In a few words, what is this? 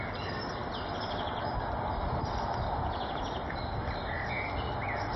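birds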